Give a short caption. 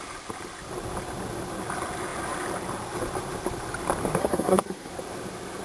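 Jet ski engine running at speed with water rushing along the hull.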